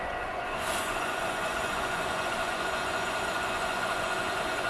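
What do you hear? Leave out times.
Metal lathe taking a light cut on a bronze ring with a high-speed steel tool bit: a steady mechanical drone with a few steady whining tones.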